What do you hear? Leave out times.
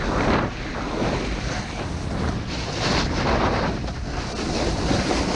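Wind buffeting an action camera's microphone during a snowboard run, over the hiss of the board sliding on snow.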